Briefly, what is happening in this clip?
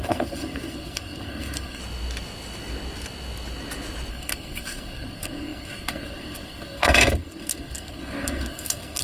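Hands handling a stripped vacuum-cleaner motor armature with paper slot insulators: light clicks and rustles.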